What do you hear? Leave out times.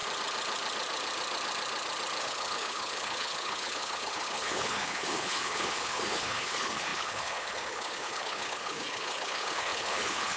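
Mitsubishi Chariot's newly installed four-cylinder engine idling on its first runs after the engine swap, under a loud, steady hiss.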